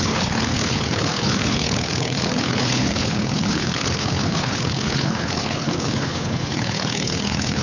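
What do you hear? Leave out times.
Riding lawn mower engines running together in a steady, continuous drone as the mowers drive around the muddy arena.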